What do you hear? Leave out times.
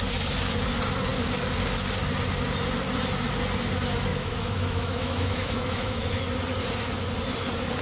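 Honey bee swarm buzzing steadily, the cluster sitting on a cut branch laid over a hive box.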